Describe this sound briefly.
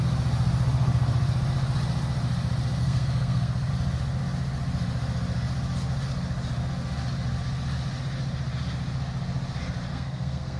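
Diesel locomotive of a Metra commuter train working up as the train pulls out.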